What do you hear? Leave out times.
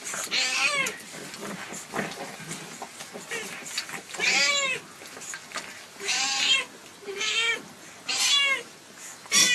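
Siamese-type cat meowing repeatedly.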